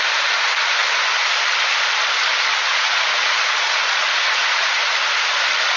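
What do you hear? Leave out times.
Water spilling over a low wooden weir across a small river and splashing into the pool below: a steady rushing hiss that holds even throughout.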